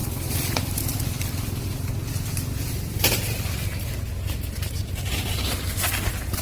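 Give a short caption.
Dry leaves and twigs rustling and crackling with movement, over a low steady rumble.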